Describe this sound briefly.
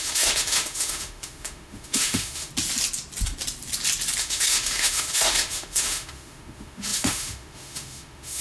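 Plastic wrappers of 2019-20 Clearly Donruss basketball card packs being torn open and crinkled, with a stack of cards handled and flicked through by hand: irregular sharp crinkles, snaps and rustles.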